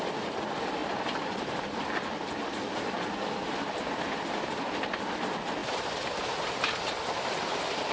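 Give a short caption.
Px48 narrow-gauge steam locomotive running along with a steady rumble and rattle.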